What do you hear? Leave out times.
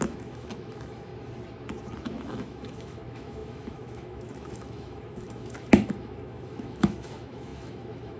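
Hands handling a leather handbag: soft handling noise with a few sharp clicks.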